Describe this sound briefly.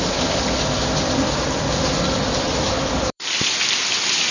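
Steady heavy rain, in three recordings joined by sudden cuts. The first part has a low rumble under the rain.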